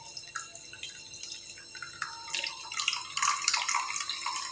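Thick blended juice poured through a mesh strainer into a steel tumbler: faint splashing and dripping that grows louder past the middle.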